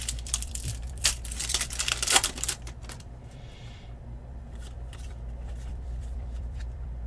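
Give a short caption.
Trading cards being handled and flicked through in the hands.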